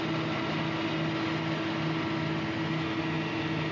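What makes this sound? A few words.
tractor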